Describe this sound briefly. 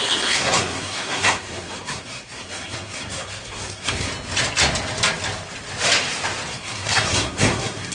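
Irregular knocking and clattering, a string of separate knocks and clicks that come in louder clusters.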